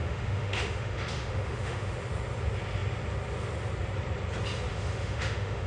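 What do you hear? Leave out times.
A steady low hum, with a few faint light clicks and taps over it.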